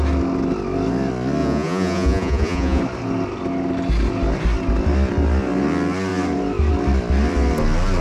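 A KTM 250 XC-W's two-stroke single-cylinder engine under constant throttle work at walking pace, its pitch rising and falling again and again as the throttle is opened and closed, with steady stretches in between.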